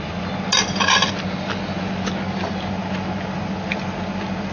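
Metal spoon clinking against a plate, two sharp clinks about a second in and a few light taps later, over a steady low hum.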